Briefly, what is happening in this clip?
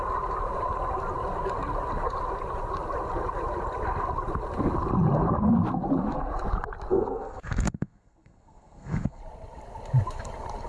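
Underwater sound picked up by a camera held below the surface: a steady muffled water hiss, with several low gurgling bursts of air bubbles rising from scuba divers.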